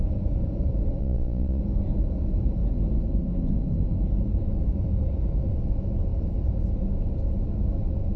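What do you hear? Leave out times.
Cabin noise of a Boeing 737-900 taxiing: a steady low rumble from its CFM56 engines at taxi power and the wheels rolling over the taxiway.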